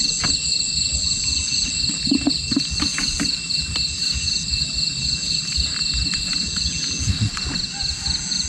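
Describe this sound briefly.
Evening insect chorus.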